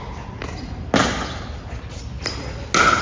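Two sharp hits about two seconds apart, each ringing briefly: a ball being struck back and forth in a doubles rally.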